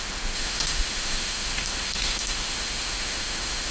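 A few sharp computer mouse clicks, one about a second in and a quick cluster a little past the middle, over a steady background hiss.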